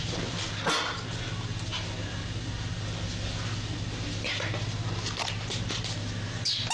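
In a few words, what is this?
dog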